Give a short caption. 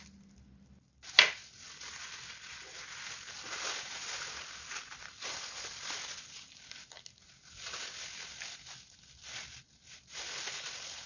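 Plastic sheet and plastic knife crinkling and rustling in stretches as a soft layered steamed cake is sliced into strips.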